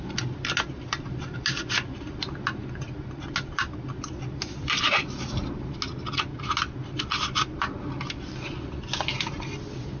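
Injection-moulded plastic parts of a 1/48 Tamiya P-47D Thunderbolt kit being handled and test-fitted together: a scattered run of light, sharp clicks and taps at irregular spacing, a couple louder ones about halfway through.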